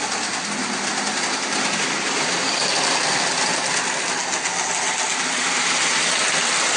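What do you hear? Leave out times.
Electric model train running on its track: a steady mechanical whir and rattle from the locomotive's motor and the wheels on the rails.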